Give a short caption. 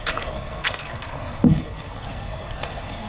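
Steady night-insect chirring.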